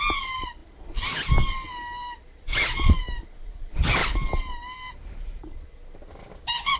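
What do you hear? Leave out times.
Handheld squeaky toys squeezed over and over, giving high, wavering squeaks.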